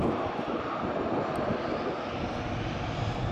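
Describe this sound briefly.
Jet engines of an Airbus A320-214 (CFM56) spooling up to takeoff power.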